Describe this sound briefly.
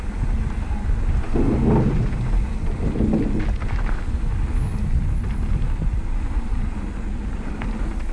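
Mountain bike rolling down a dirt trail.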